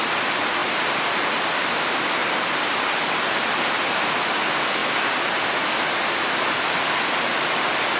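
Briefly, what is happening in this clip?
Steady rush of a multi-tiered waterfall about 20 m high, water crashing down over rock into its plunge pool.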